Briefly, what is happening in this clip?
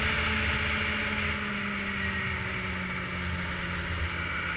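Ski-Doo touring snowmobile's engine running under way along a trail, with track and wind noise.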